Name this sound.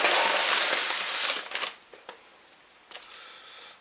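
paper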